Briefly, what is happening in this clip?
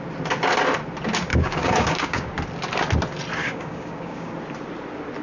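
Handling noises.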